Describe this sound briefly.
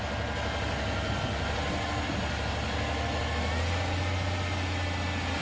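International DT530 8.7-litre inline-six diesel engine of a dump truck idling steadily.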